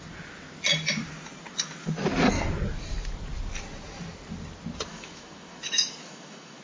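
Scattered metallic clicks and knocks of hand tools on the engine as the timing belt tensioner nut is tightened, with a short run of quick ticks about five and a half seconds in and a louder clatter near the end.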